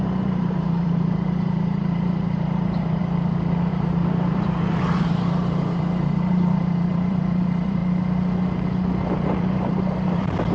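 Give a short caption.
A motor vehicle's engine running at a steady speed, a loud, even low drone, with traffic noise around it.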